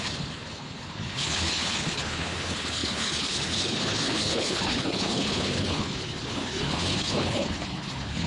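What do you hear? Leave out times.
A 2014 Toyota 4Runner's 4.0-litre V6 running under load as the SUV crawls up a steep, rutted dirt trail, its pitch rising and falling with the throttle, over the crunch of tyres on dirt and rock.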